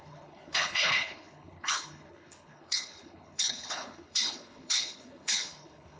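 Metal spatula stirring and scraping through wet bottle gourd slices in a stainless steel wok: a run of about a dozen sharp scraping strokes, one every half second to a second, starting about half a second in, over a low steady hum.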